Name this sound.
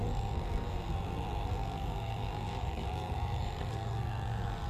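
hum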